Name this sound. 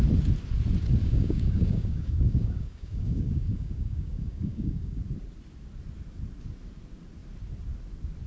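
rifle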